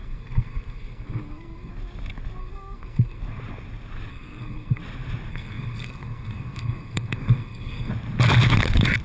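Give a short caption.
Skis sliding and scraping over packed snow with air rushing past, picked up by a body-mounted action camera.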